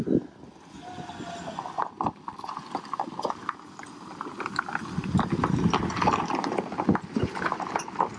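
Footsteps on pavement and handling knocks from a hand-held camera being walked along, an irregular run of sharp clicks and knocks.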